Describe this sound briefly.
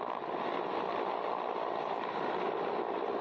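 Mil Mi-8-family helicopter hovering low: a loud, steady wash of main-rotor and turbine-engine noise.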